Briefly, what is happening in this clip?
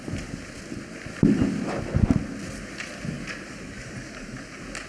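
Handling noise at a wooden pulpit picked up by its microphone.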